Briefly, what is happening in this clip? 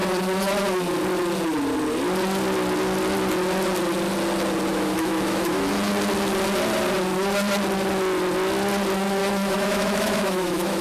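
Small FPV quadcopter's brushless motors and propellers whining, heard from a camera mounted on the frame.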